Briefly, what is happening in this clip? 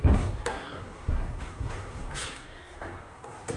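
Footsteps going down a stairway: a run of irregular heavy thuds.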